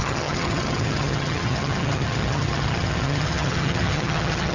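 Surf breaking and washing over a rocky shore: a steady rushing noise with a strong low rumble.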